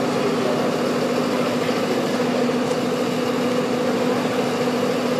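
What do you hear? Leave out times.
Fire engine with an aerial ladder, its engine idling with a steady, constant hum while it powers the extended ladder.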